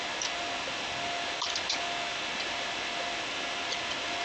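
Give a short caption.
A handful of sparse computer mouse and keyboard clicks over a faint steady hiss.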